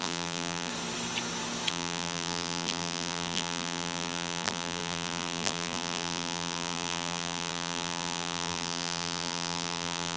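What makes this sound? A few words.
machinery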